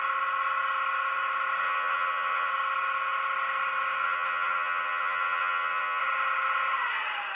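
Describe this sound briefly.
A model diesel locomotive's DCC sound decoder, through its small speaker, plays the engine start-up of the prototype Lion.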